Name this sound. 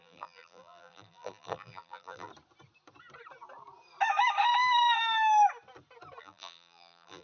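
rooster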